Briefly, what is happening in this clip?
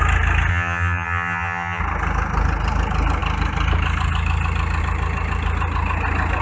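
Diesel engine of an Escorts Hydra 14 mobile crane running steadily with a deep hum, under load as the crane lifts an overturned dump truck.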